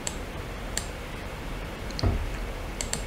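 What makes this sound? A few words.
computer mouse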